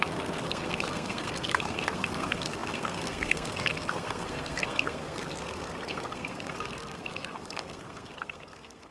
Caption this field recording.
People on the beach with little water streaming and smooth stones